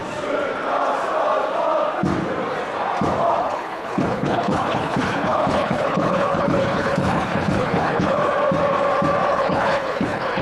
Randers NV, Randers, Danmark - Supporters chanting
At the end, the home team manage to score, and a loud roar comes from the home teams supporters. Enjoy
Randers NV, Denmark